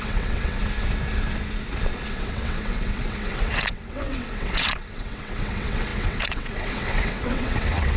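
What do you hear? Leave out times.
Jet ski running at speed over the water: steady wind buffeting on the microphone over rushing water, broken by four sharp water slaps.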